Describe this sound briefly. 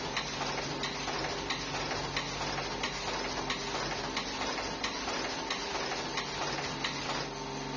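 Buffalo V5S automatic cigarette filling machine running: a rapid, even clicking over a steady motor hum.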